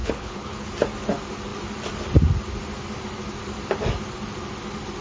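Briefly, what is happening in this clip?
Kitchen knife chopping spring onion stalks on a plastic cutting board.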